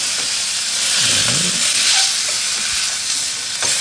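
Chicken breasts sizzling in oil in a frying pan as they are turned with tongs and a spatula. The sizzle flares up about a second in, and a utensil clicks against the pan near the end.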